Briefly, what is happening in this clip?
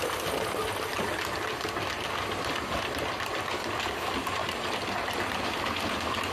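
Hornby OO-gauge model train running on the layout track: a small electric motor whirring steadily under a dense, rapid clicking of wheels on the rails.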